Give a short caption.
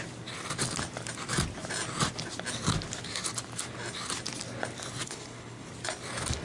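Hand carving blade slicing into a basswood block: a series of short, irregular cuts and scrapes, some sharper than others.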